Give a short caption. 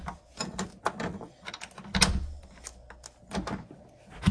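Balcony door being worked by its handle: the latch and handle rattle in irregular clicks, with several dull thumps as the door is pushed and pulled against its frame. The door is stiff and won't give.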